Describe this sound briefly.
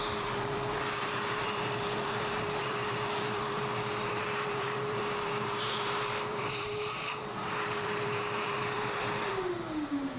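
Vacuum cleaner running at a steady pitch, its nozzle sucking old coffee grounds out of a burr grinder's open burr chamber.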